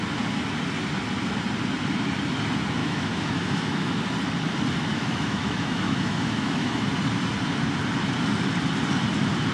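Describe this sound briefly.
Freight train of tank wagons rolling slowly past.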